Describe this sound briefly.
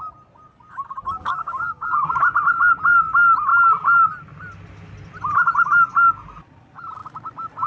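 Zebra dove (perkutut) cooing.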